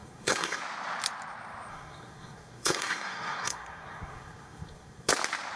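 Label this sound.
revolver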